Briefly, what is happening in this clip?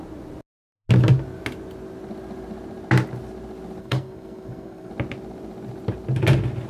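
Mesh squishy stress balls squeezed by hand: irregular squelching and crackling squeezes, one at a time or in short clusters.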